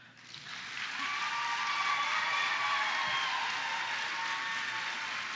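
Audience applauding at the end of a talk, swelling about half a second in and then holding steady.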